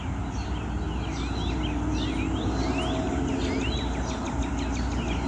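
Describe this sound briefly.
Many short bird chirps and calls over a steady low rumble.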